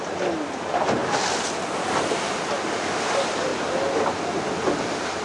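Ocean surf breaking and washing against the base of rocky sea cliffs: a steady rushing of water, with wind on the microphone.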